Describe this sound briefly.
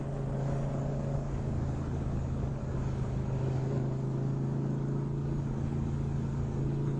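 Indian motorcycle's V-twin engine running at road speed under a rush of wind, its note rising and falling a little through the bends.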